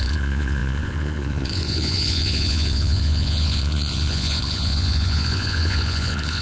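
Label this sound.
outboard motor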